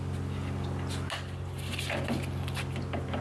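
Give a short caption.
Pliers and hands working the hose clamp and upper radiator hose off the radiator.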